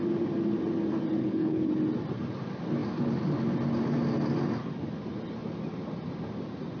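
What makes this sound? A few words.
bus engine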